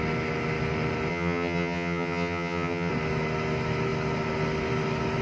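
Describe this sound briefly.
Yamaha 200 hp two-stroke V6 outboard motor running at a steady high speed while the boat planes, its engine note holding constant over the rush of water and wake.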